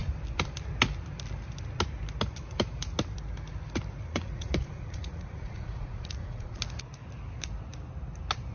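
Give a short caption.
Wood campfire of twigs and branches crackling.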